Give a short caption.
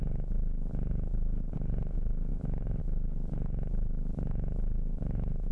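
Domestic cat purring loudly and steadily, close up.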